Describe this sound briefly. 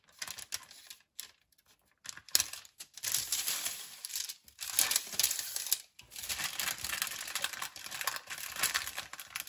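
Baking paper crinkling and rustling under hands folding the edge of a buttery shortcrust dough, in uneven crackly spells broken by short pauses.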